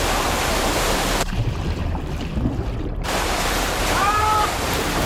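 Steady rushing water, as of a toilet cabin flooding. It turns muffled for about two seconds in the middle, and a short rising-and-falling tone sounds about four seconds in.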